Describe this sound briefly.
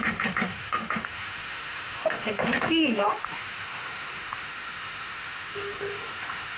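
Chopped onion and tender artichoke stems sizzling steadily in oil in a nonstick frying pan, while a wooden spoon stirs them and clicks and scrapes against the pan in spells.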